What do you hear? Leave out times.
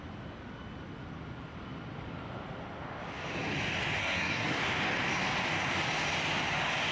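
Jet airliner engines on a landing approach: a whine slowly falling in pitch over a rush of engine noise that swells and fades.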